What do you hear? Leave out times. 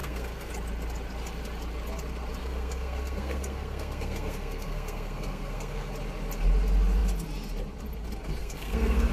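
Motor vehicle engine and road noise on a winding hill road, running steadily.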